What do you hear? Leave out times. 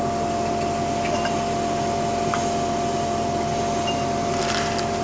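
Fume hood exhaust fan running with a steady hum, with a few faint ticks as sulfuric acid is dripped into the hot beaker.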